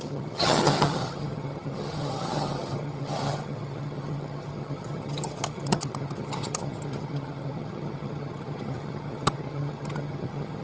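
A laminate flooring plank being slid and shifted on a miter saw's table to line it up with the blade: a brief scrape about half a second in, softer scraping after it, and a few light clicks and knocks, with a sharper knock near the end. The saw is not running.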